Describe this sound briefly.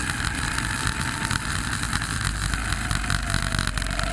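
Go-kart engine heard from on board while lapping, its pitch rising as the throttle opens and falling as it slows, several times over.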